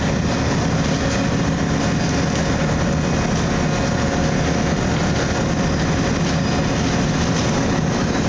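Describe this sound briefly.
Large truck dumper running with a steady, heavy machinery drone as it tilts a loaded wood-chip trailer up on end.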